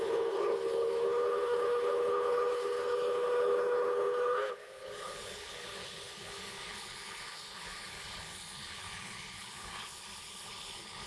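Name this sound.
steam whistle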